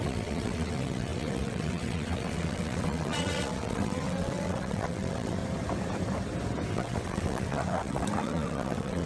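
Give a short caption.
Steady engine and road noise of highway traffic with a sport motorcycle running alongside.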